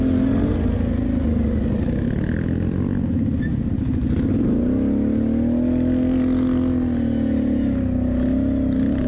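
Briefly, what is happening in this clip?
Sport quad's engine heard from the rider's seat while under way. Its pitch rises and falls again and again as the throttle is opened and eased.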